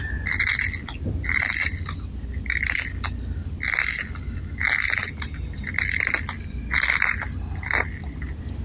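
Scissors snipping through the bristles of a small paintbrush: about eight separate cuts, roughly one a second, stopping near the end. The bristles are being trimmed to about half an inch to stiffen them for stippling resin into composite.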